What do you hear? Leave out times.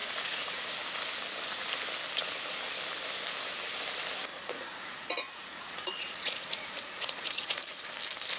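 Pea-stuffed kochuri deep-frying in hot oil in a metal wok, a steady sizzle, with a few clicks of the metal spatula against the wok.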